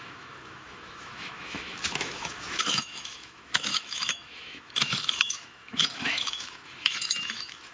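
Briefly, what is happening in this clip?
Digging in loose, stony soil with a small hand hoe and gloved hands.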